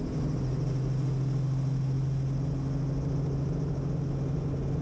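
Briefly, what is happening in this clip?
Helicopter engine and rotor running steadily with a loud low hum.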